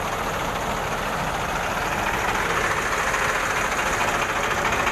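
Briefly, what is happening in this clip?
Tractor-driven paddy thresher running steadily: the tractor's diesel engine working and the threshing machine drumming along together.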